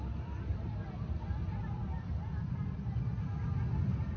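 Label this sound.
crowd chatter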